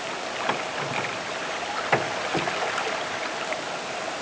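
Steady outdoor hiss with a few short, soft splashes of water, the sharpest about two seconds in.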